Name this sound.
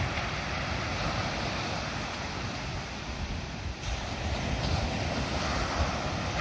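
ocean waves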